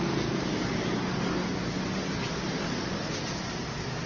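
Compressed air rushing from a tyre inflator gun into a motorcycle tubeless tyre: a steady hiss with a low hum underneath.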